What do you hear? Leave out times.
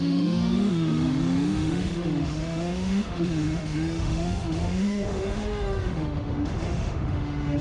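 Two-stroke motocross bike engine under way, its pitch climbing and dropping again and again as the throttle is opened and shut.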